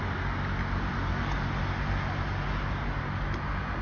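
Steady outdoor traffic rumble with a low hum, with a couple of faint clicks.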